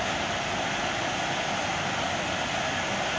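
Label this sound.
car wash dryer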